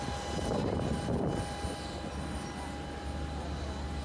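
Steady whine and rumble of aircraft engines running, with two short louder sounds about a second in.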